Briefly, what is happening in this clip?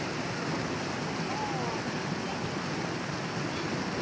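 River water rushing steadily down a narrow rock chute into a pool, a small cascade in rocky shut-ins. Faint voices are heard over it now and then.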